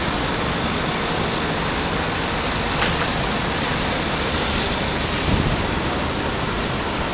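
Steady outdoor background noise with a low rumble, and a brief low thump about five and a half seconds in.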